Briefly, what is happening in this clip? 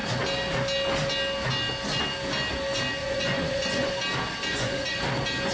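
Canadian National 7470, a 1921 O-18a 0-6-0 steam locomotive, working a train past, its exhaust chuffing at the stack and quickening until the beats run together as it gains speed. Steam hiss and steady high-pitched ringing tones run underneath, and the sound grows louder as the engine draws near.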